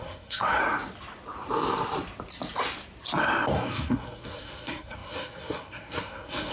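Close-up mouth sounds of eating by hand: chewing and lip-smacking, with a slurping sip of hot coffee at the start. A sharp knock on the table about three seconds in is the loudest sound.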